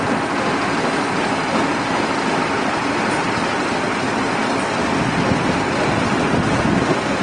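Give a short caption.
Steam-hauled train of vintage carriages behind NSWGR 36-class 4-6-0 locomotive 3642, heard from an open carriage window as it pulls out of the platform.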